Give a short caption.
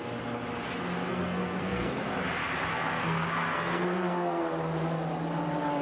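Several cars driving hard through a race-track corner one after another, a Porsche 911 GT3's flat-six first, each engine note rising and falling as it revs and shifts. Tyres squeal at times.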